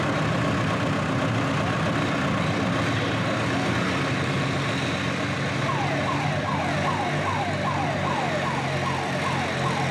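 Antique tractor engine running steadily under load while pulling a weight-transfer sled. From about five and a half seconds in, a quick repeating falling wail, two to three sweeps a second, sounds over the engine.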